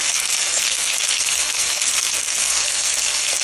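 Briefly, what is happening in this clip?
Seasoned chicken breasts frying in oil in a cast iron skillet: a steady, high sizzling hiss dotted with many small pops and crackles of spitting oil.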